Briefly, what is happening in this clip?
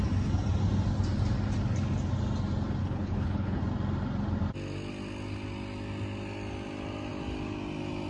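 Engines of work machinery running steadily across several spliced clips.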